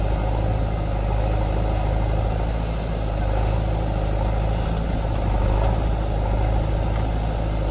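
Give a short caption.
Diesel engines of a JCB backhoe loader and a Swaraj tractor running steadily as the loader works, a low even hum with no revving.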